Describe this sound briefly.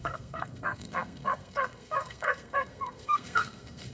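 Wild turkeys calling.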